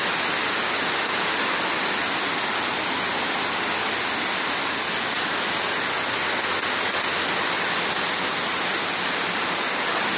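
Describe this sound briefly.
Heavy rain pouring steadily onto flooded pavement, a constant even hiss.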